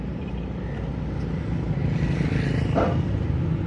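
Steady low rumble of motor-vehicle engines, with a brief sound about three seconds in.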